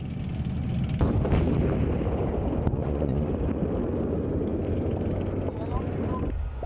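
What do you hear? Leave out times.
Tracked armoured vehicles' engines running as they drive: a low steady drone that changes abruptly with each cut between clips.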